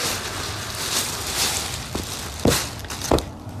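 Black plastic bag rustling and crinkling as it is pulled off a patio pillow, with two sharp knocks about half a second apart near the end.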